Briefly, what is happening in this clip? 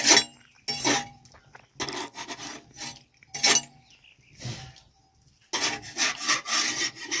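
Dry rubbing and scraping in short separate bursts.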